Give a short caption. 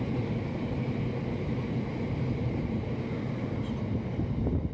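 Freight train passing close by on the track.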